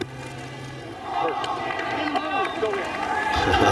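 Large golf gallery cheering and shouting, swelling from about a second in and growing louder as a chip shot runs up the green toward the pin.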